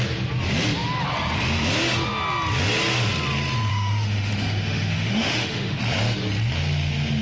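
Monster truck engine revving hard and loud, its pitch rising and falling again and again as the throttle is worked.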